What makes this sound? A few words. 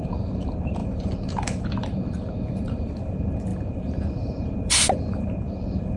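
dog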